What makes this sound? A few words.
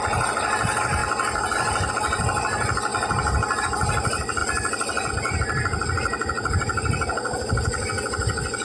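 hiss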